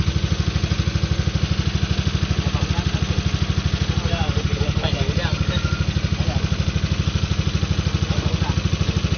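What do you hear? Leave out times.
Small outboard motor of a wooden river ferry boat running steadily under way, a constant low drone, with faint voices now and then over it.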